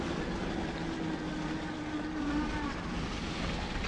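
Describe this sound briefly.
Steady riding noise of an electric mountain bike on a dirt trail: tyres rolling, with wind rumbling on the camera microphone.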